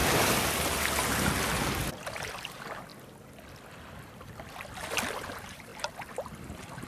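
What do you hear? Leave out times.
Chevrolet Niva SUV driving through shallow water, water splashing steadily around its wheels with the engine running underneath.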